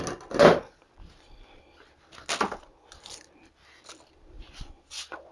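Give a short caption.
Rustling and crinkling of artificial floral stems being handled on a work table, in irregular bursts.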